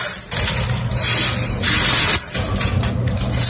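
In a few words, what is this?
dried onion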